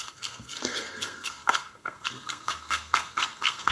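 Plastic spoon stirring resin in a clear plastic cup: a faint, quick, rhythmic scraping of spoon against cup, about five strokes a second.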